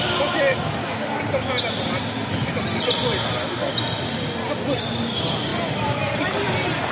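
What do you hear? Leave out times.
Live basketball game on a hardwood court in a large indoor sports hall: the ball bouncing as it is dribbled, sneakers squeaking in short high chirps, and a steady background of players and bench calling out and chattering.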